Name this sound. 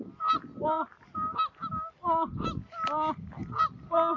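goose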